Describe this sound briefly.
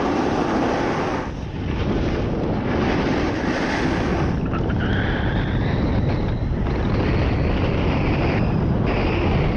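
Wind rushing over the microphone while riding down a ski run.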